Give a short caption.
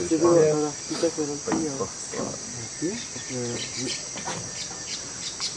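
Steady high-pitched drone of rainforest insects.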